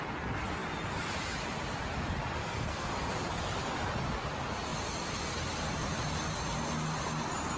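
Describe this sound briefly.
Steady road-traffic noise from cars and buses on the busy roads and flyovers below.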